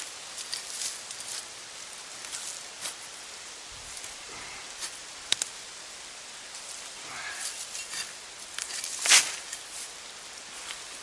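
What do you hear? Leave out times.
Hand digging in dry soil with a small blade and bare hands.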